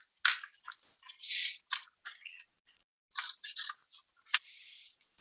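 Sheet of construction paper being picked up and handled, giving faint, scattered rustles and crackles with a couple of sharp clicks.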